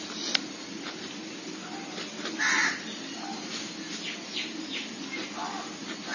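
A crow cawing several short times in the background, the loudest call about two and a half seconds in, over a low steady hum. Faint scratches of a pen writing on paper.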